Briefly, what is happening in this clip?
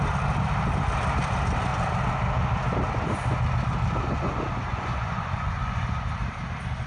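Class 50 diesel locomotives' English Electric 16-cylinder engines passing with a train: a steady low engine drone.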